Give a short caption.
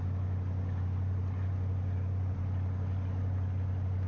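Motorboat engine running steadily under way, with water rushing past the hull and wind on the microphone.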